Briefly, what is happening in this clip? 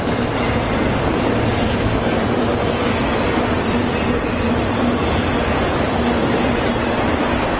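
Freight train rolling past at close range.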